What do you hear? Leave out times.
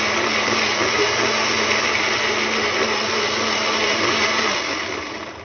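Blendtec blender running on a timed cycle, blending frozen kale, mango and banana in coconut milk: uneven.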